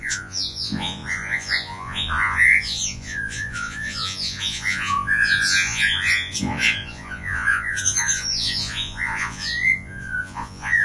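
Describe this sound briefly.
White-rumped shama (murai batu) calling: a dense run of short varied chirps, whistles and quick trills, the excited calls of birds in mating condition.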